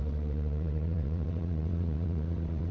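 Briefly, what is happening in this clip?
Scania Citizen bus diesel engine running under way with a deep, steady rumble.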